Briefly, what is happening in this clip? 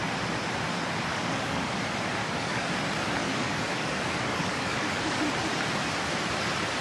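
Steady rushing water, an even, unbroken noise.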